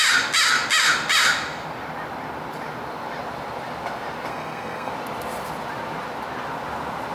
Soundscapes > Urban
Every morning I feed a group of crows in my neighborhood. Usually they are more vocal but they don't care for the microphone even though it is hidden inside. This is the crows swooping in and landing on the fire escape where the food is, you can also hear the little tinking when they pick something out of the bowl.
field-recording, caw